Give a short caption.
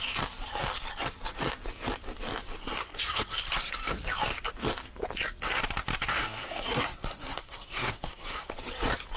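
Refrozen foam ice crunching and crackling as it is chewed close to the microphone: a dense, continuous run of small crackles and scrapes.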